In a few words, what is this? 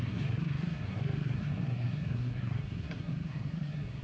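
engine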